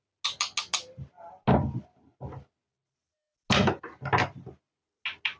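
Hard plastic toy cucumber and wooden toy knife clacking and tapping on a wooden cutting board as the toy is cut into its two joined halves and pulled apart: short sharp clicks in clusters, the loudest about one and a half seconds in.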